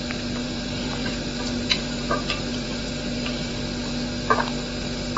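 A wooden spoon stirring meat and vegetables in an aluminium pot, giving a few faint scattered clicks against the pot over a steady low hum.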